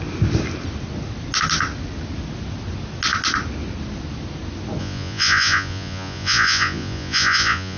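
Small plastic push button on a power bank pressed repeatedly, giving faint clicks in six short clusters a second or two apart as it switches the flashlight LED and the battery-level lights.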